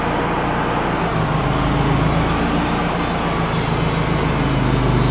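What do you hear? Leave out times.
Wood-Mizer LT35 hydraulic portable sawmill running at full speed while its band blade cuts through a black cherry cant.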